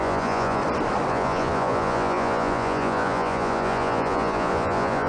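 Steady rushing of a river's current, an even hiss of moving water with no distinct events.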